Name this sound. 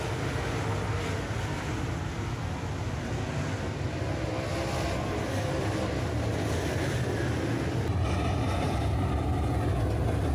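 race car engines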